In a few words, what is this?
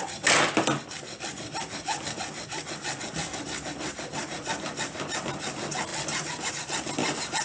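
hacksaw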